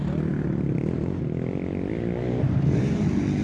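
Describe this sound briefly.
Motocross dirt bikes racing round the track, their engines revving up and down as they pass, with several bikes running at once.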